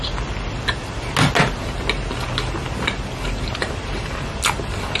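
A person chewing a mouthful of McRib sandwich: soft, scattered mouth clicks, with two sharper smacks close together about one and a half seconds in and one more near the end.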